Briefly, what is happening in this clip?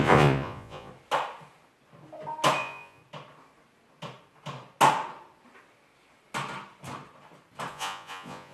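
Ceiling demolition: a string of heavy bangs and crashes as wooden ceiling boards and battens are knocked down, with the clatter of falling pieces.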